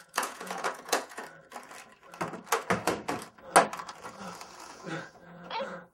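An irregular run of about ten sharp clicks and knocks over a few seconds.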